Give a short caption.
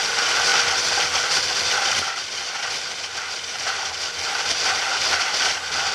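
Onboard riding noise from a motorcycle at steady road speed: wind rushing over the helmet over a steady engine drone.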